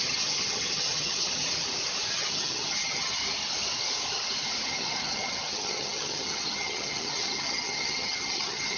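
Goldfist automatic carpet washing machine running steadily as it scrubs a foamed carpet, a constant mechanical and wet noise. A thin, steady high whine comes in about two and a half seconds in.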